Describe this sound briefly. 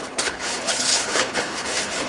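A cordless drill with a socket spinning bolts out of a lawn tractor's exhaust shield in three short runs.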